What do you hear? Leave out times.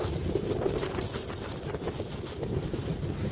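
Strong wind buffeting the microphone.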